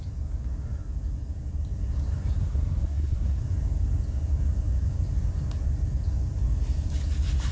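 Steady low background rumble with no distinct events, and a faint click or two near the end.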